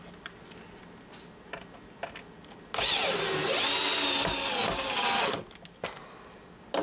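DeWalt cordless drill running for about two and a half seconds from a little over two and a half seconds in. Its motor whine rises as it speeds up, then cuts off. Light handling clicks come before and after.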